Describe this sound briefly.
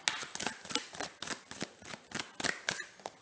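A deck of tarot cards being shuffled by hand: quick, irregular slaps and flutters of cards against each other.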